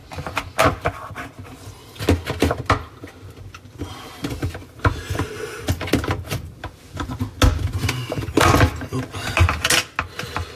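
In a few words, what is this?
plastic parts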